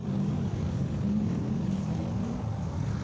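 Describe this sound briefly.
Small commuter motorcycle's engine running steadily on its stand.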